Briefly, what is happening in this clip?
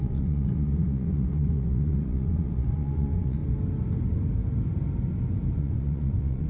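Airliner cabin noise on approach to landing: a steady low rumble of jet engine drone and airflow past the fuselage, with faint wavering engine tones.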